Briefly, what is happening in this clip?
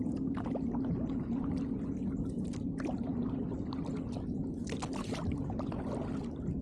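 Kayak paddles dipping and pulling through calm water.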